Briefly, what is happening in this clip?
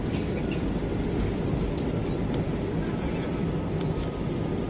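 Cabin noise of an Airbus A320-200 landing.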